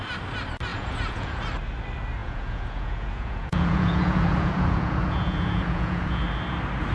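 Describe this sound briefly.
Outdoor harbour ambience: a steady wash of wind and distant traffic rumble, with birds chirping and calling now and then.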